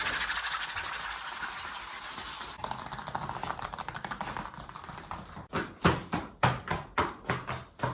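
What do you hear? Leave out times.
Close handling sounds of an object.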